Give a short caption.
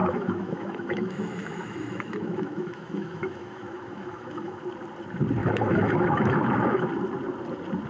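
A scuba diver's regulator underwater.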